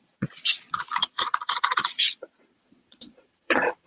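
Typing on a computer keyboard: a quick run of keystrokes in the first half, then a few isolated clicks.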